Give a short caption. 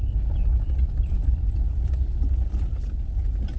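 Low, steady rumble of a vehicle driving slowly over a rough dirt track, heard from inside the cabin.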